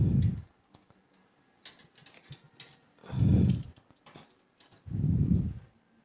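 Copper wire being twisted tight around an aluminium antenna boom with pliers: scattered light clicks and ticks of wire and pliers. Three times a low, dull rumble of under a second breaks in: at the start, about three seconds in, and near the end.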